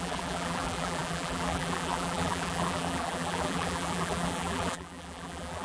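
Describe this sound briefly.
Steady rush of a mountain stream's falling water, a dense even hiss.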